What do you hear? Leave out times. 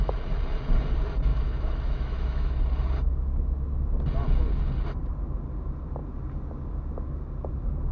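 Car cabin sound while driving slowly over a rough gravel and dirt road: a steady low rumble of tyres and engine.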